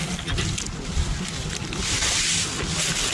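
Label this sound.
footsteps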